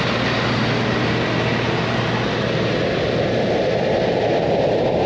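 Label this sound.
road traffic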